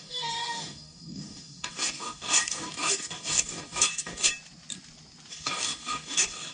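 Parang blade scraping and chopping along a thorny salak palm stem to strip off its thorns, in quick repeated strokes of about three a second from about one and a half seconds in. About half a second in, a brief wavering animal call.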